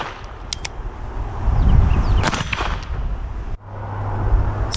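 A single sharp crack of a .22 Long Rifle shot from a Bond Arms Stinger RS derringer about halfway through, with a short ringing tail. Fainter sharp clicks come in pairs shortly before it and again near the end.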